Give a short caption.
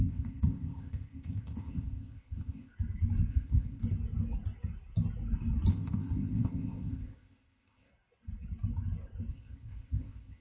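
Typing on a computer keyboard: clicking keystrokes in quick irregular runs over a dull low thudding.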